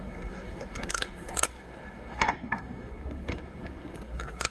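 Hard shell of a raw mantis shrimp cracking as it is bitten and pulled apart by hand: a series of sharp, irregular cracks and snaps.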